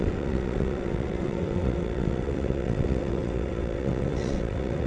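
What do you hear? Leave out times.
BMW K1600's inline-six engine running steadily on the move, under wind noise.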